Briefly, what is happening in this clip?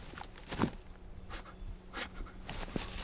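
A steady, high-pitched summer insect chorus drones.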